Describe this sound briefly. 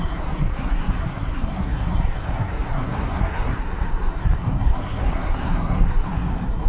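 City street traffic: a steady rumble of engines and tyres as vehicles pass.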